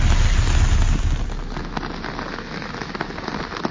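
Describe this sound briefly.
Steady rain pattering on an umbrella overhead, a dense crackle of drops.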